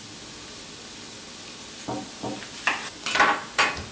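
Partly frozen ground beef sizzling steadily in a frying pan. From about two seconds in, a run of five or six short scrapes as a spatula works the cooked meat off the frozen block.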